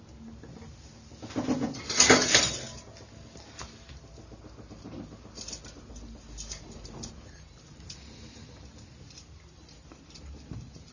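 Hands handling wires and a metal light fitting: a loud rustling scrape about one and a half seconds in, then scattered light clicks and taps.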